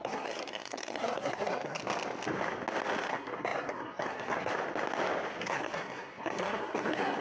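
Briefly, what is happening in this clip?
Aerial fireworks bursting in a continuous barrage of overlapping bangs and crackling, opening with a sharp bang.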